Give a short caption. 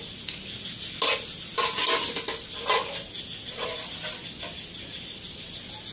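Metal ladle clinking and scraping against an aluminium cooking pot as boiled chicken pieces are scooped out into a wok, in irregular sharp clinks, sometimes several close together. A steady high chirring of crickets runs underneath.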